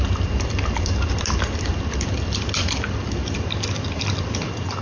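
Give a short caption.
Shiba Inu chewing a dog dental chew.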